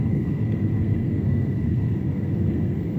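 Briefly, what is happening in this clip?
Steady cabin noise of a Boeing 767-400ER on final approach, heard from a window seat by the wing: a deep, even rumble of the twin turbofan engines and the airflow, with a thin steady whine above it.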